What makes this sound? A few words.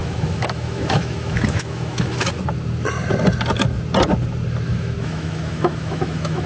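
wrench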